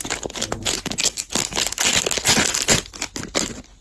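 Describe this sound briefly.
Blue glossy slime squeezed out of a plastic piping bag and worked by hand.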